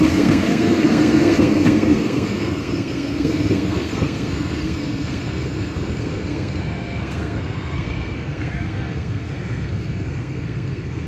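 Pakistan Railways passenger coaches rolling past, wheels running on the rails. The sound is loudest at first and drops about one and a half seconds in as the last coach moves away, leaving a steady, fainter rumble.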